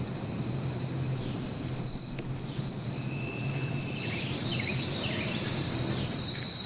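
Steady, high insect trilling in the woods, with a few faint descending chirps about three and a half to four and a half seconds in.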